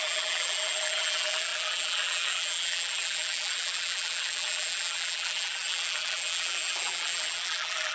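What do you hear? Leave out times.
Electric angle grinder running steadily and grinding steel.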